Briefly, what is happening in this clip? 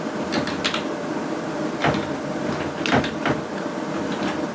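Computer keyboard keys pressed one at a time: a scattering of faint, separate clicks over a steady low hum.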